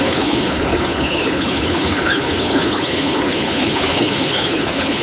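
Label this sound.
ambience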